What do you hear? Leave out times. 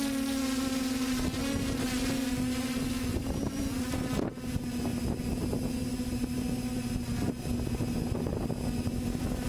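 Multirotor drone's electric motors and propellers humming steadily, recorded on board.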